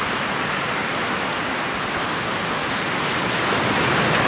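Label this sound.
boat water rush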